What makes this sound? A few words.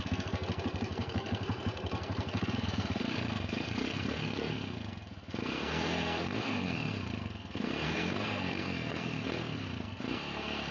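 motorcycle engine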